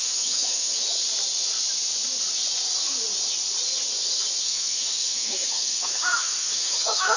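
A crow cawing twice near the end, about a second apart, over a steady high hiss.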